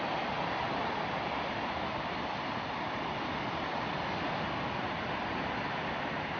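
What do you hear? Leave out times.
Ocean surf breaking along the shore: a steady rushing noise.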